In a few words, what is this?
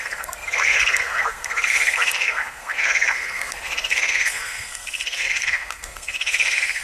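frog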